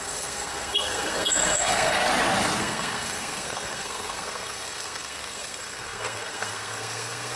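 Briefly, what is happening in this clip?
Road vehicles driving slowly past on wet tarmac.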